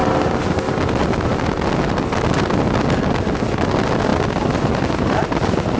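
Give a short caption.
Outboard motor of a speedboat running at speed while towing, with wake water rushing and wind buffeting the microphone.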